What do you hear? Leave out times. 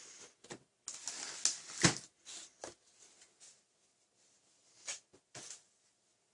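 A cardboard retail box being cut open with a utility knife and unpacked: small clicks and scrapes of the blade and cardboard.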